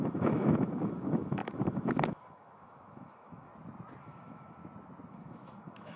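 Wind buffeting the microphone in gusts for about two seconds, with a few sharp clicks near the end. Then it cuts off abruptly to a quiet outdoor background.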